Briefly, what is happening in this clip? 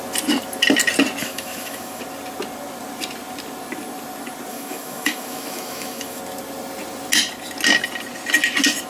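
Scattered small metallic clicks and taps as a soldering iron and an LED chip are worked against a floodlight's metal housing during desoldering, in clusters with quiet stretches between.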